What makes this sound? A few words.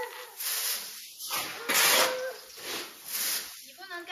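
grain shovelling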